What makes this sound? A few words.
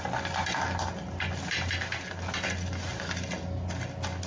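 skimmer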